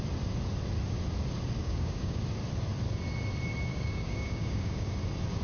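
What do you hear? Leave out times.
Turbulent water churning and rushing steadily in a concrete pit, a loud deep continuous rush.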